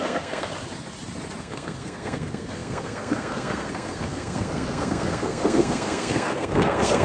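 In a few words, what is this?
skiing wind noise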